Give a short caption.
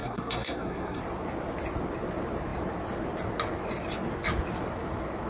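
Metal fork and spoon clinking and scraping against a ceramic bowl while twirling noodles.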